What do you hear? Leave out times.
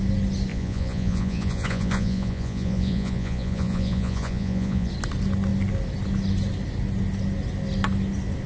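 Cats chewing dry kibble: irregular small crunches and clicks, over a low hum that pulses regularly.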